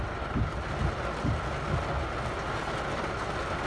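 Very heavy rain pouring onto a car's roof and windshield, heard inside the cabin as a steady roar with irregular low thumps.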